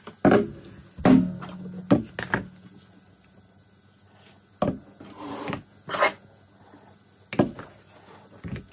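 Irregular knocks, taps and short rubbing sounds of hand tools and small wooden icon boards being handled on a work surface. The loudest knock comes about a second in, with a spread-out cluster of smaller taps and scrapes after it.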